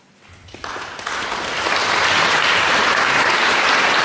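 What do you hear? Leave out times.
Audience applauding in a concert hall.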